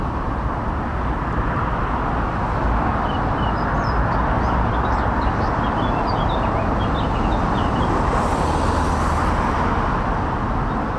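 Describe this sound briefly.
Steady outdoor rumble and hiss with scattered short bird chirps over it.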